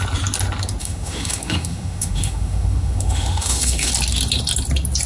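Lemon juice dripping from a hand-held citrus squeezer into a bowl of chopped lobster meat as the lemon is pressed, faint, with small scattered ticks over a low steady hum.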